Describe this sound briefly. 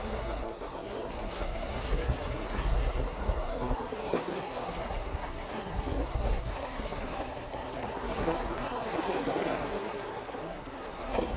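Sea waves washing and splashing around concrete tetrapod blocks, swelling and ebbing, with wind gusting on the microphone.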